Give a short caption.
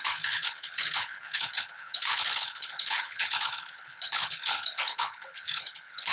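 Small balls rolling around the translucent plastic funnel bowls of a toy marble run and dropping down its tubes into a tray: a dense clatter of clicks over a steady rolling hum.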